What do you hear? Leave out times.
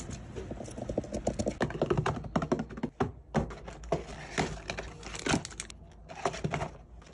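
Hands handling cardboard booster boxes and packaging: rustling and an irregular run of sharp clicks and taps as things are picked up and set down.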